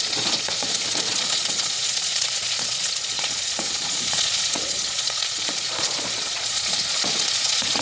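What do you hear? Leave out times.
Sliced green beans, carrots and baby corn sizzling in hot oil, just added to fried garlic, shallots and chilli, with a steady hiss and frequent short scrapes and knocks as they are stirred.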